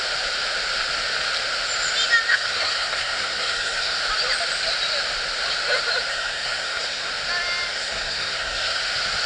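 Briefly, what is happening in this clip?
A river running steadily beside the path: a constant, even rush of flowing water.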